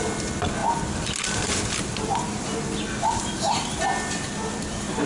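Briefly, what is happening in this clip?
A few sharp knocks of construction hammering nearby.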